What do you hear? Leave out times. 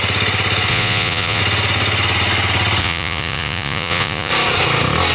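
KTM Duke 125's single-cylinder engine running through its stock exhaust, mostly a steady idle.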